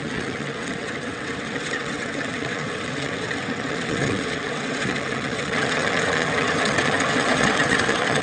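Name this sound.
combine harvester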